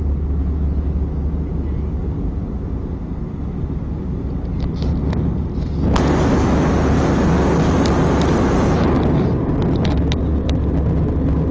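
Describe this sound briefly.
Airplane cabin noise in flight: a steady low drone of engines and airflow.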